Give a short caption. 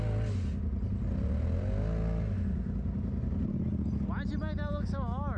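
Side-by-side off-road engine revved up and down in repeated bursts while the machine climbs rock ledges.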